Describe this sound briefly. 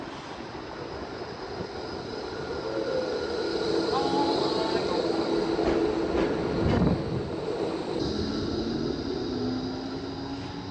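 Melbourne tram pulling into a stop and running past.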